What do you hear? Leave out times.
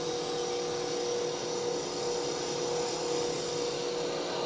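Wood lathe running with a steady motor hum while a hand-held turning tool cuts the spinning wood with a continuous hissing scrape.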